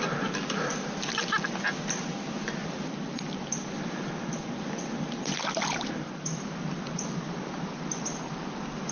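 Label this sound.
water splash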